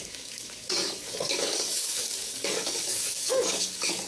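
Thinly sliced onions sizzling in hot oil in a stainless-steel pot, stirred with a spoon that scrapes and clicks against the pot. The sizzling and stirring start suddenly about half a second in.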